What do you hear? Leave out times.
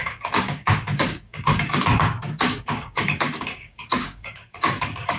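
Fast touch-typing on a cheap basic keyboard with small, closely spaced keys, at about 59 words per minute.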